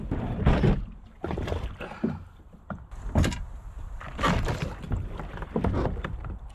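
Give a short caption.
A kayak being handled and moved to the water: its hull scraping and knocking, with irregular thumps and rustling.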